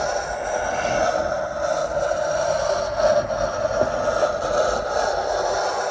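Pencil lead of a drawing compass scraping on drawing paper as it is swung round to draw a 3 cm radius circle. It starts abruptly and makes one continuous, steady scratch.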